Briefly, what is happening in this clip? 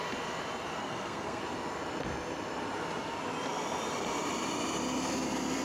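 Ecovacs Deebot N8+ robot vacuum running, with a motor whine that shifts in pitch.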